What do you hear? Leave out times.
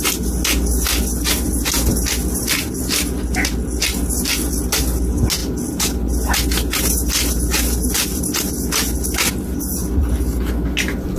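Black peppercorns being ground in a bottle-top pepper grinder.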